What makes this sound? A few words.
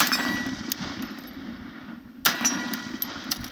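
rifle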